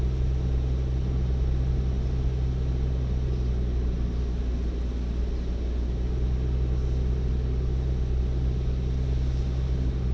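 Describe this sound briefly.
Car engine and tyre noise heard from inside the cabin while driving.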